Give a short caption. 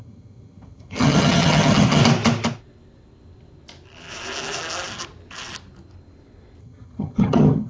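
Cordless drill-driver backing out hinge screws on a wooden hatch.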